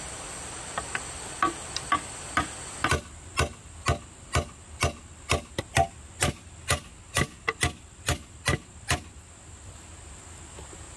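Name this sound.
bamboo knocking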